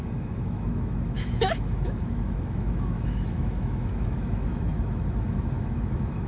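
Steady road and engine rumble inside the cabin of a moving car, with one brief voice-like sound about a second in.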